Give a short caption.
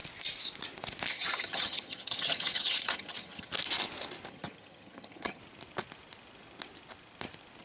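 Printed wrapper sleeve being peeled and torn off a plastic capsule toy egg.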